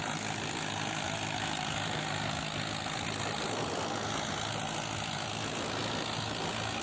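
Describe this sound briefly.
Mahindra Arjun 555 DI tractor's diesel engine running steadily under load, driving a straw reaper through the stubble. The reaper's chopping and blowing of the straw adds a continuous rushing hiss over the engine's even beat.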